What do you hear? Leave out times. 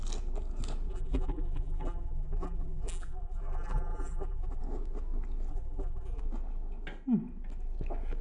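Close-miked chewing of a mouthful of spiced rice eaten by hand, with wet smacking and small crunches.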